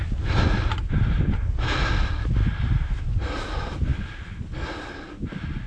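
A hiker breathing hard, about two breaths a second, out of breath from climbing the steep granite slope, over a low rumble on the microphone.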